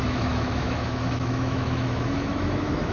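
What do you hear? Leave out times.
Farm tractor's diesel engine working a front-end loader, revving up and down as the bucket digs into and lifts gravel.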